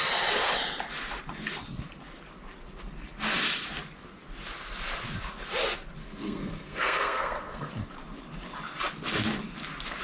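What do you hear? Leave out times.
Dogs sniffing and snorting: short, breathy puffs at irregular intervals.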